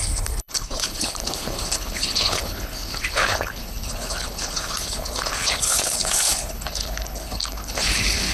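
Scattered crackles and pops from broth boiling in a clay pot over a wood fire, with a wooden stick stirring the pot. The sound cuts out for an instant just after the start, followed by a single louder knock.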